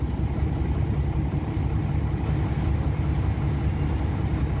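Diesel engine of an ordinary passenger train running with a steady low rumble as the train starts to pull out of the station.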